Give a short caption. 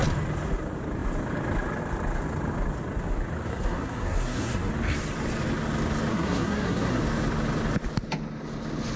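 Volvo FH500 truck's diesel engine idling steadily with a low hum.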